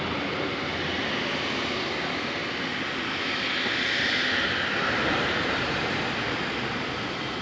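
Beechcraft King Air 350i's twin PT6A turboprop engines running at high power, a steady drone that swells about halfway through with a falling whine.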